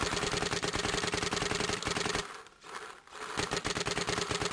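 Smart Parts Ion electropneumatic paintball marker firing a rapid string of shots, one sharp crack after another. Firing stops for about a second partway through, then a second fast string follows.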